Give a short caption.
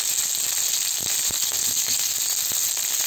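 Tempering frying in hot oil in a metal kadai.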